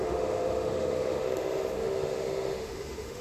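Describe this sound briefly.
Motorbike traffic on the road: a steady engine hum.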